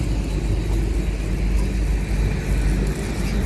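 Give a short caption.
Hitachi Class 800 'Azuma' bi-mode train standing close by, its underfloor power equipment giving a steady low rumble.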